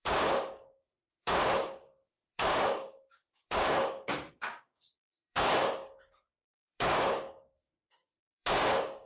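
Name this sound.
handgun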